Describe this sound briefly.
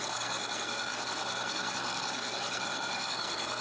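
Kearney & Trecker milling machine's carbide-insert face mill at 246 RPM cutting a cast iron casting on a light 10-thousandths power-fed pass, a steady machining sound, cutting cleanly without chatter.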